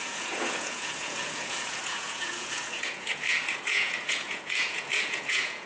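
Butter sizzling and foaming in a hot frying pan, with a steady hiss. From about three seconds in, a black-pepper grinder is twisted over the pan in about ten quick, loud grinding clicks.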